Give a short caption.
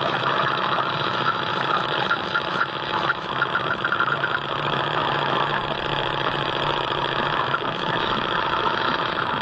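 Radio-controlled scale model fishing boat under way, heard from on board: a steady motor hum with a light throbbing texture, mixed with the rush of water along the hull.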